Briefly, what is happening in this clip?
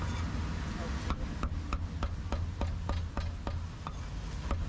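Heavy meat cleaver chopping cooked meat and offal on a thick wooden chopping block.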